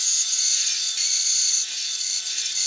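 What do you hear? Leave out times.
Bandsaw running and cutting through plywood: a steady high hiss from the blade, with the motor's hum beneath.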